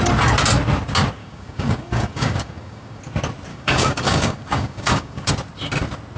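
Scattered light clicks and taps from handling a soldering iron and jumper wires on an LED backlight strip against the TV's metal back panel, with a low rumble fading out in the first second.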